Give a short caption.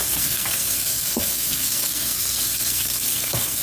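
Sirloin steaks searing in hot butter in a frying pan: a steady sizzle, with a few light knocks of a silicone spoon against the pan as it works the butter around the meat.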